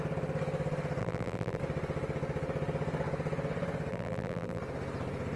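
Small engine idling steadily with an even, rapid beat.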